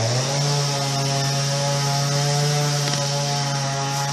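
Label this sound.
chainsaw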